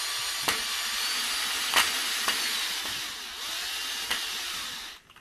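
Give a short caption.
Electric drill-driver running in short and long pulls, driving self-tapping screws into a shower cabin's frame profile.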